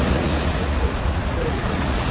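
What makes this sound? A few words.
sea waves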